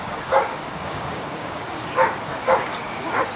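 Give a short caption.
A dog barking in single short barks, spaced irregularly.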